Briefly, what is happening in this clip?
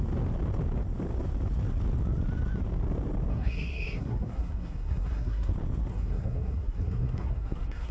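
Heavy wind noise on the microphone over the steady rumble of a wooden roller coaster train running along its track.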